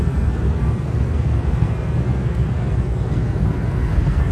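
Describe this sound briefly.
Roadside traffic.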